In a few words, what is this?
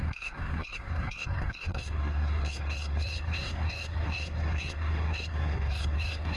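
lapwing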